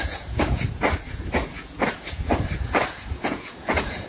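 Trainers landing on stone paving slabs during star jumps, a soft rhythmic thud-and-scuff about twice a second.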